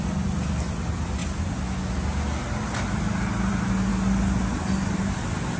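Ford Mustang engine idling steadily with the hood open.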